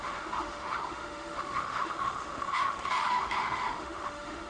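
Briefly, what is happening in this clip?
Drill press spinning a small sanding drum with a steady hum, as a briar pipe block is pressed against it in short passes, each contact a brief rough grinding rasp.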